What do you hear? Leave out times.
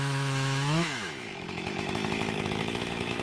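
Two-stroke petrol chainsaw cutting into the trunk of a small conifer near its base for a felling cut.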